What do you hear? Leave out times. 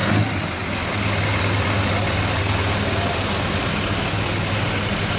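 Scania R560's 16-litre V8 diesel running steadily at low revs, heard close to its chrome triple-tip side exhaust, with a deep, even pulsing note and small swells in loudness.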